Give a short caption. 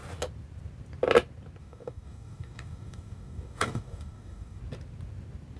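Small hard-plastic toy food pieces and toy kitchen parts being handled: scattered clicks and taps.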